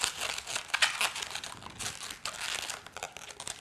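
Latex twisting balloons rubbing against each other as a black wheel balloon's tail is wrapped into the pinch twists of a gray strap balloon: a dense run of short scratchy rubs that stops near the end.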